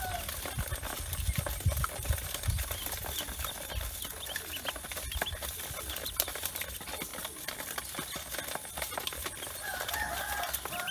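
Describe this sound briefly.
Ducklings peeping continuously in a metal bowl, with many short, high rising chirps.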